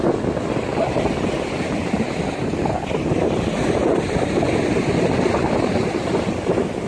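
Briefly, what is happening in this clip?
Surf washing on the beach with wind buffeting the microphone, a steady unbroken noise.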